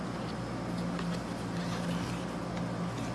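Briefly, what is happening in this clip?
Cardboard product box being handled and its lid flap opened: light scraping and tapping of paperboard.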